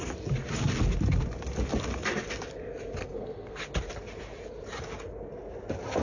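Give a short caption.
Cardboard packaging being handled: the box's cardboard lattice inserts are lifted out, scraping, creaking and knocking against the box in scattered bursts.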